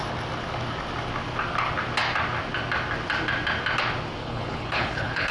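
Porcelain pestle grinding and knocking in a porcelain mortar, crushing leaf tissue frozen in liquid nitrogen to a fine powder. Quick, irregular clicking scrapes come in two spells, the first beginning about one and a half seconds in.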